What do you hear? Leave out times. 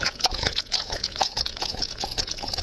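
German Shepherd chewing and biting into a roast meat carcass, close-miked: a dense, continuous run of wet chewing, crunching and tearing.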